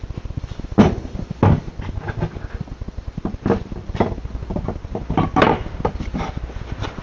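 Sharp knocks and taps on a wooden tabletop while things are handled. There are two loud knocks about half a second in, lighter taps in the middle, and a loud cluster of knocks near six seconds.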